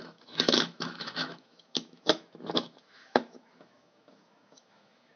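Handling noise of a Mattel Grease Rod toy car being picked up from a desk and turned over in the fingers: about a second of scraping and rustling, then four sharp clicks of the car's body and wheels against fingers and desk.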